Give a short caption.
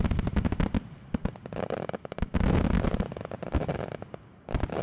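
Large fireworks display.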